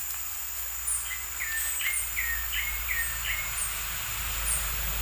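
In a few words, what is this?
bird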